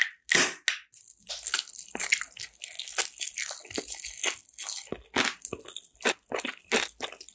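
Close-miked eating: a fast, irregular run of crunches as food is bitten and chewed.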